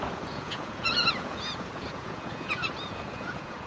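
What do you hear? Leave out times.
Gulls calling again and again in short honking cries.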